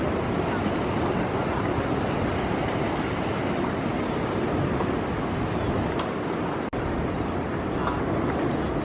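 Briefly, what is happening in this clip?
Ocean surf breaking on a reef, a steady wash of noise with a few faint clicks.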